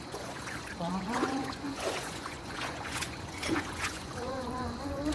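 Water splashing and dripping as a swimmer climbs out of a pool up a ladder, with a handful of sharp splashes through the middle as the legs come out of the water.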